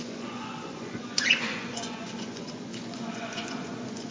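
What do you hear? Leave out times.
Two budgerigars squabbling.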